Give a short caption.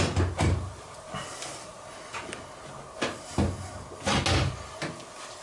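Several separate knocks and clunks of a PC case and its parts being handled as the computer is taken apart.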